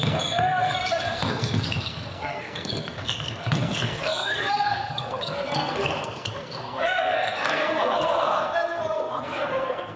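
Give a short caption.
Floorball play in a reverberant sports hall: voices of players and spectators calling out, with frequent sharp clacks of sticks and the plastic ball on the floor and boards.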